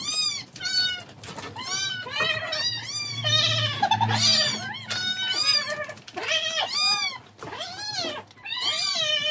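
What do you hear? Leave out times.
Domestic cats meowing over and over, many short rising-and-falling calls that sometimes overlap, begging for food as their bowls are filled.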